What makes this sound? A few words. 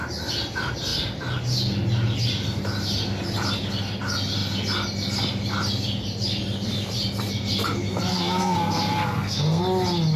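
cat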